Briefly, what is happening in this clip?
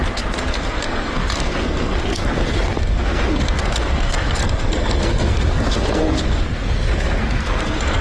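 Riding noise from an electric mountain bike on a trail: steady wind rumble on the microphone, tyres rolling over the ground, and frequent small clicks and rattles from the bike jolting over roots and stones.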